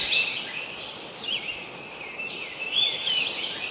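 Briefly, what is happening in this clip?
Morning chorus of several songbirds singing and calling from the trees, many short, high chirping and trilling phrases overlapping one another.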